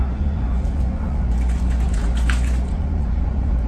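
Steady low hum of room tone with a few faint, short clicks and rustles of small objects being handled on a table.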